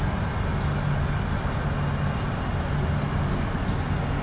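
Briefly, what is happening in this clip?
Steady low mechanical hum over constant background noise, with no distinct events.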